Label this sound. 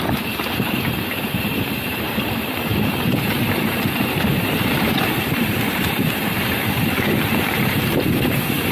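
mountain bike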